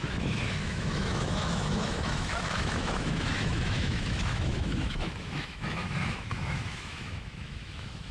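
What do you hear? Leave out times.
Wind buffeting the microphone while moving over snow.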